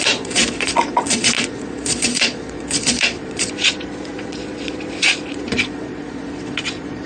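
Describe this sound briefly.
A kitchen knife chopping cabbage on a plastic cutting board.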